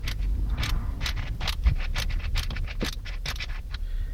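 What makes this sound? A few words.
nut driver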